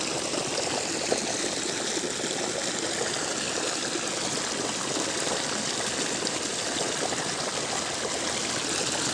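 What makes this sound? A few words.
flowing water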